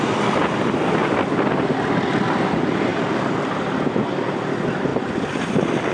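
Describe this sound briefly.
Wind rushing on the microphone over the noise of a British Rail Class 37 diesel locomotive and its rail head treatment train moving away, slowly fading.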